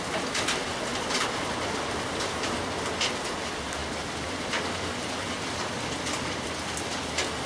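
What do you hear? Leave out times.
Steady rain: an even hiss with sharp, irregular taps of single drops striking a surface close by.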